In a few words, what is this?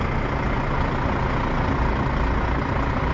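truck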